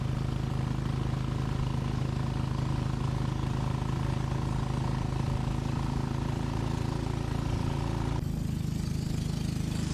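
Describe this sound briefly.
Boat engine running steadily at constant speed, a low droning hum.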